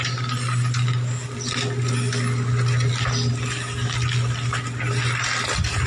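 Footsteps crunching and scuffing on a gravelly, debris-strewn dirt road, with light clicks from the handheld phone, over a steady low hum. The clicks come at irregular times, a few of them sharper, one near the end.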